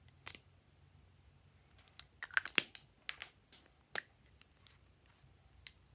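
Short sharp clicks and taps of a lipstick case being handled: the cap pulled off and the tube turned in the fingers, with a quick cluster of clicks about one and a half to two and a half seconds in and single clicks after.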